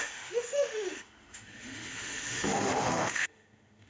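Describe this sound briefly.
A plastic toy cement mixer truck pushed back and forth by hand, its wheels and gears whirring in about four swelling bursts that each stop abruptly.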